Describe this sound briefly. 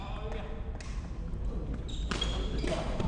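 Badminton play in a large echoing sports hall.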